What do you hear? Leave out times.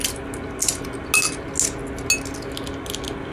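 Hard-boiled egg being peeled by hand: light crackles of shell breaking and small clicks of shell pieces dropping onto a ceramic plate, a dozen or so scattered irregularly, some with a brief tiny ring.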